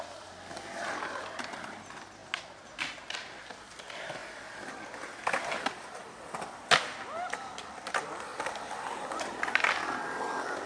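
Skateboard urethane wheels rolling on concrete, broken by several sharp clacks of the board. The loudest crack comes a little before 7 s, as the board lands an ollie over a shopping cart.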